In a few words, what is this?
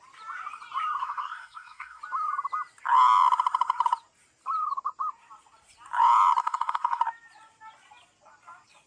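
zebra dove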